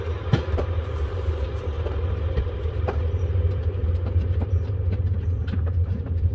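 A steady low hum runs throughout, with a few light clicks and knocks as a spoon, a bowl and containers are handled on a kitchen counter.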